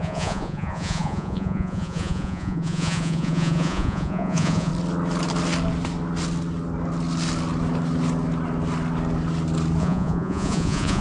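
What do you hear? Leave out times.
Brush and leaves crackling underfoot as someone pushes on foot through thick cover, over a steady low hum.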